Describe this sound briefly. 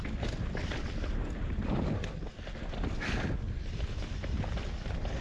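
Wind buffeting the camera microphone as a mountain bike rides down a dirt trail, tyres rolling and the bike rattling over the rough ground, with a few heavier knocks from impacts.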